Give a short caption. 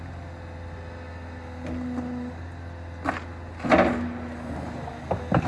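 Demolition excavator's diesel engine running steadily, with a higher hydraulic hum coming and going, as its grab bites into a brick and concrete-block wall. Masonry cracks and rubble falls in several bursts.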